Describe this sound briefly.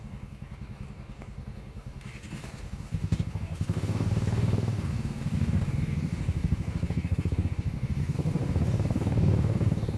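Single-cylinder Royal Enfield motorcycle engines idling with a steady low thump.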